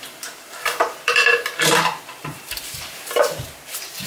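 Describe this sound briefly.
Hand tools and loose engine parts clinking and clanking on a stripped-down engine: a few irregular metal knocks with a short ring.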